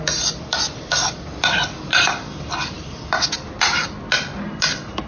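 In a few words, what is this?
spoon scraping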